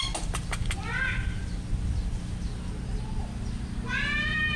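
Baby monkey giving two thin, high cooing calls: a short one about a second in and a longer one near the end, with a few soft clicks at the start.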